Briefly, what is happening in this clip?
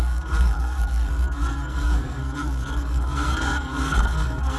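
Ford Mondeo race car's engine running under load, heard from inside the stripped-out cabin as a deep, steady rumble.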